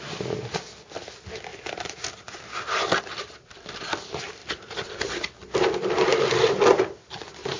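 Cardboard and plastic packaging being handled and pulled about: irregular crinkling, rustling and scraping, with a longer rustle about five and a half seconds in.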